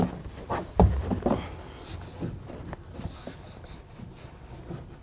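Rag wiping the painted side wall of a pickup bed with rubbing alcohol: a few quick rubbing strokes with a thump about a second in, then fainter rubbing.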